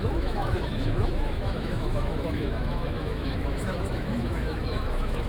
Place des Augustins, Aix-en-Provence - weekend ambience
weekend ambience at Place des Augustins, mild temperture, many people are on the street, short walk around the place
(PCM D50, OKM2)